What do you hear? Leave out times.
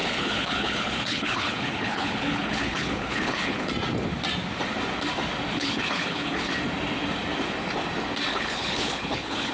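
A diesel locomotive hauling a train of coaches passes close by.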